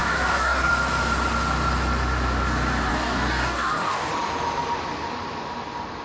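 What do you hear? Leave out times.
A Chiltern Railways diesel multiple unit passes close by. Its underfloor diesel engines give a heavy low rumble under the wheel and rail noise.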